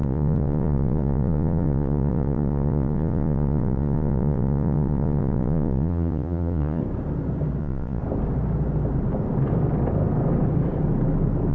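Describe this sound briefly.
Renault Magnum lorry's diesel engine running steadily while driving, heard inside the cab.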